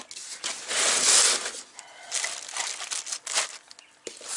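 Clear plastic wrapping crinkling and rustling in irregular bursts as wrapped coilover parts are handled, loudest about a second in, with a short lull near the end.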